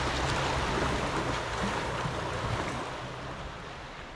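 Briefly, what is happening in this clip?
Off-road vehicle engine running at low revs under a loud, steady rushing noise.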